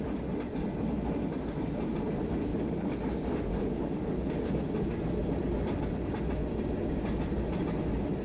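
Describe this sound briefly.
Freight train cars rolling past close by: a steady rumble of steel wheels on rail with a light clickety-clack.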